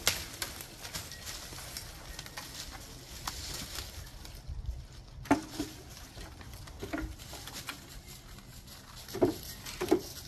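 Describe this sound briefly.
Dry tree limbs being dragged through dead leaves and piled onto wooden pallets, the branches crackling and snapping, with footsteps rustling through the dry leaf litter.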